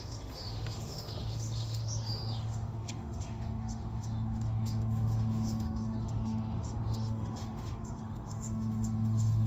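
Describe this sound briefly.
Small caged finches, goldfinches, chirping and twittering.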